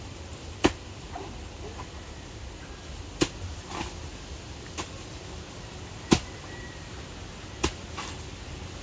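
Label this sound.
chopping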